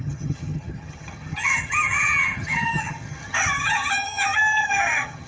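A rooster crowing twice: a short call about one and a half seconds in, then a longer, wavering crow. A low rumble sounds in the first second.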